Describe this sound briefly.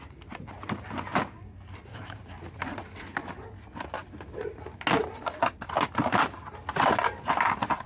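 Hand tools being rummaged through in a metal toolbox and a plastic torque wrench case being handled and opened.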